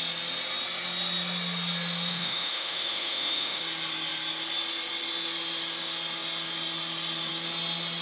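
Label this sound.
RC helicopter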